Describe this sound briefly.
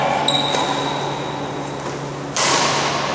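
A badminton rally: rackets strike the shuttlecock again and again with sharp, echoing hits, about eight in all.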